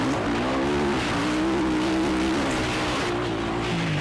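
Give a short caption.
Motocross bike engines running hard on the track, their pitch repeatedly rising and dropping back as the throttle is worked.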